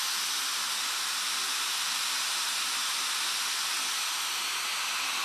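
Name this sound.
hiss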